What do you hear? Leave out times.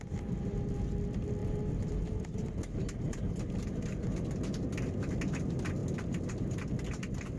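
Cabin noise of an Airbus A320-family airliner landing in strong gusty wind.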